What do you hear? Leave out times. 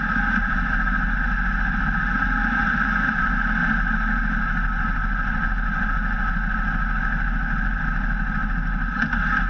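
Cruiser motorcycle riding at a steady speed: the engine running and wind and road noise, steady throughout with no revving or gear changes, picked up by a camera mounted low beside the front wheel.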